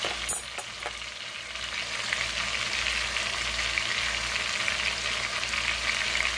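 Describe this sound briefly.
Chicken pieces and sliced onions sizzling steadily in hot fat in a metal pot as they brown and the onions cook down toward caramelizing. A stirring utensil scrapes and clicks against the pot now and then.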